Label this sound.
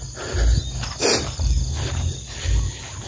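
footsteps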